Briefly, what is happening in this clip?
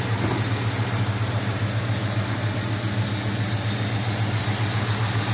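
1987 Chevrolet C10 pickup's engine idling steadily.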